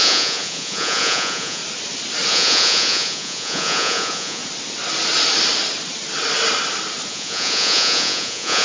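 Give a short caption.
A man breathing deeply and evenly through his nose while winded from jumping jacks: about five slow in-and-out breaths, each a soft rush of air.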